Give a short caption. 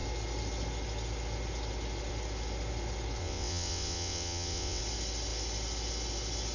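Cubic GTV-42 CNC lathe turning stainless steel round bar into a 1911 barrel bushing under flood coolant.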